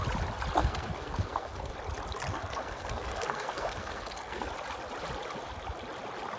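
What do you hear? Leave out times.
Small waves lapping and splashing against shoreline rocks: a steady wash of water.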